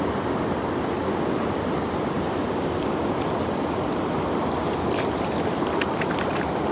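River current rushing and rippling steadily around the landing net held in the water. A few short, light clicks come about four and a half to five and a half seconds in.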